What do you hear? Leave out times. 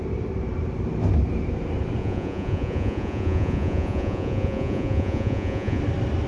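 Tokyu 8500 series electric train's Hitachi traction motors whining.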